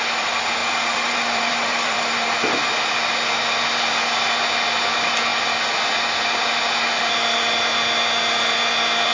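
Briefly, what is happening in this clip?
A 1500-watt heat gun running steadily.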